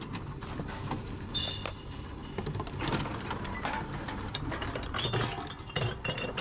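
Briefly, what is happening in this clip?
Glass bottles, plastic bottles and cans clinking and knocking together as they are handled and fed into a reverse vending machine, over the machine's steady hum.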